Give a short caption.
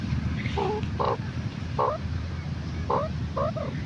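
Grey francolin giving a run of soft, short low calls.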